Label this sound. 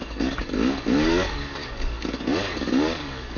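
dirt bike engine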